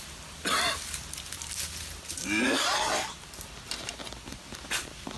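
A man coughing and clearing his throat in three bouts, the longest and loudest about two seconds in. It is a reaction to the burn of a Carolina Reaper chili pepper.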